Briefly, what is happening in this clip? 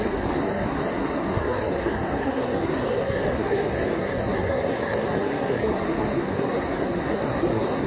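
Water pouring over a low river weir: a steady, unbroken rushing.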